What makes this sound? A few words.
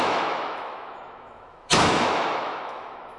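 gun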